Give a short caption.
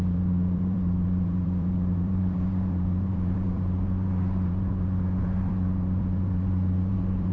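Mitsubishi Lancer Evolution VIII's turbocharged 4G63 inline-four droning steadily at cruise, heard from inside the cabin.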